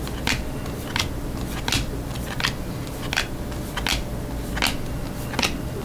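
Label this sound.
trading cards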